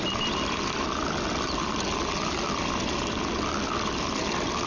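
Spinning reel being cranked steadily to bring in a hooked crucian carp, a faint whirr that swells and fades evenly, about one and a half times a second.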